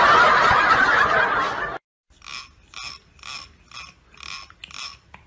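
A loud steady rushing noise that cuts off abruptly about two seconds in. After a brief gap, a finger is run across the teeth of a comb six times, about two strokes a second, each a short rattle.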